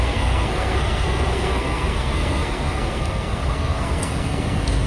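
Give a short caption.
Truck diesel engine idling steadily, a low even rumble.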